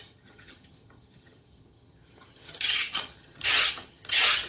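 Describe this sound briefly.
Metal parts scraping and clicking as a Volvo B5254T's exhaust VVT unit with its timing gear pulley is worked onto the camshaft.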